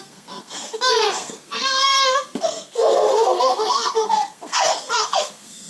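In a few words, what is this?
baby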